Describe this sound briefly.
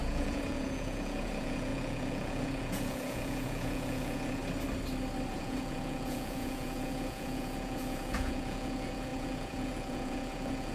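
MAN D0826 LOH17 six-cylinder turbodiesel of a Solaris Urbino 12 city bus with a Voith D854.3 four-speed automatic, heard from inside the cabin.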